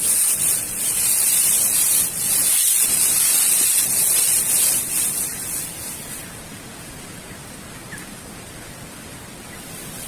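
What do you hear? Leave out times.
Nylon hammock fabric rustling and swishing in irregular bursts as a person climbs into the hammock and settles, over a steady hiss.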